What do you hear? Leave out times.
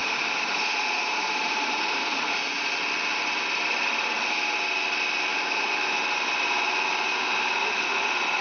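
Tormach 1100 CNC mill with a Duality lathe attachment turning a wooden spindle: a steady high machine whine over the hiss of the tool cutting the spinning wood.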